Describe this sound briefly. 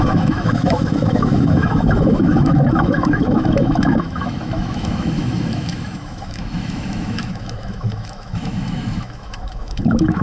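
Scuba diver's regulator underwater.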